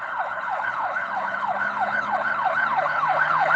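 Siren in a fast yelp, its pitch sweeping up and down about three to four times a second and growing steadily louder.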